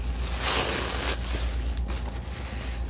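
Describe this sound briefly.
Tissue paper rustling and crinkling as a wrapped package is pulled open by hand.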